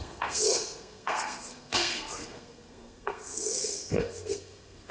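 Chalk on a blackboard drawing straight lines: a string of short strokes and taps, each starting sharply and fading, with a longer high scrape about three and a half seconds in.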